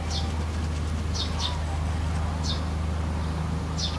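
A steady low hum, with short high chirps that come singly and in pairs about five or six times.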